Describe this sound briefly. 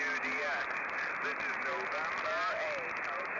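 Single-sideband voice signals coming down from the FO-29 satellite's linear transponder, heard through a Yaesu FT-817 receiver in steady hiss. The voices are garbled and unintelligible, with a thin, narrow sound cut off above the highs.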